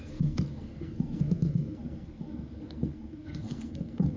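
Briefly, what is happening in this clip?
Bengal kittens pouncing and scrambling on a plywood floor after a feather wand toy.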